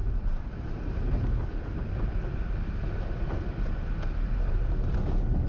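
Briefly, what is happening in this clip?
Airbus A380 cabin noise at a window seat on the upper deck as the aircraft comes in to land: a steady rumble of engines and airflow with a faint steady whine.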